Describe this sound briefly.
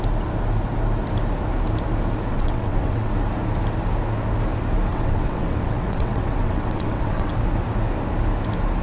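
Scattered light clicks from a computer mouse and keyboard, often in quick pairs.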